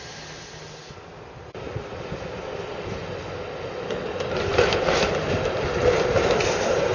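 A TTC streetcar approaching and passing close: the running noise of steel wheels on rails grows steadily louder from about one and a half seconds in. Harsher bursts of wheel and track noise come about four and a half to six and a half seconds in.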